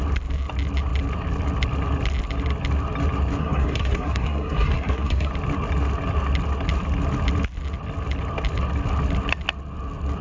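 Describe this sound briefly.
Wind rushing over the microphone of a camera riding on a moving road bicycle, a loud, steady low rumble, mixed with tyre and road noise from the bike rolling at speed.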